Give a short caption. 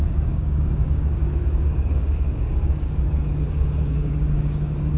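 Steady low engine rumble with a constant hum.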